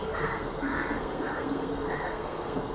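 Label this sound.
bird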